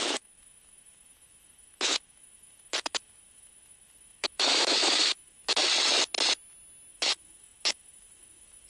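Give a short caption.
Helicopter intercom cutting in and out: about ten short bursts of rushing wind and cabin noise, each switched on and off abruptly, with quiet gaps between.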